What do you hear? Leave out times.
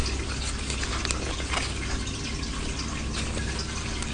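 Wooden knitting needles working fluffy yarn: faint, irregular light ticks and clicks as stitches are knitted, over a low steady hum.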